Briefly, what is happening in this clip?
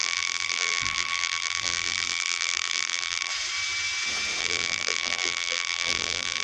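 Electric fishing reel winding in line, a steady whine of motor and gears with occasional light knocks.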